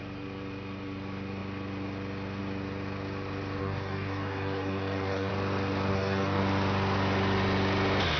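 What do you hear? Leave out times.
John Deere 14SE walk-behind lawn mower engine running steadily while cutting grass, getting louder as it comes closer.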